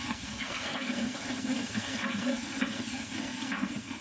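Chopped onion and green chillies sizzling in hot oil in a pan while being stirred, with irregular scraping strokes of the stirring spoon.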